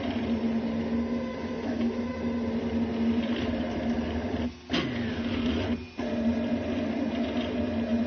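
Delta 3D printer printing: a steady mechanical hum with a constant low tone from its motors and hotend fan. The sound drops out briefly twice near the middle.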